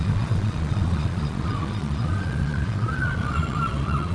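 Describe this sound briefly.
Suzuki DL650 V-Strom's 645cc V-twin idling steadily.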